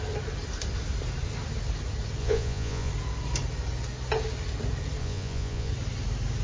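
Hot oil sizzling faintly in a frying pan as batter-fried shrimp fritters are lifted out with cooking chopsticks, with four sharp clicks of the chopsticks against the pan in the first half, over a low steady hum.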